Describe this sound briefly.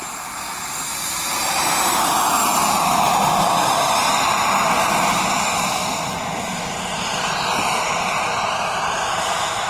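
Turbine engine of a radio-controlled model jet on low, fast passes: a rushing jet noise with a high turbine whine.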